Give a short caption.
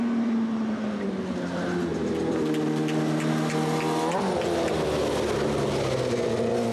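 Honda 600cc engine of a racing-modified Piaggio Ape three-wheeler running at high revs.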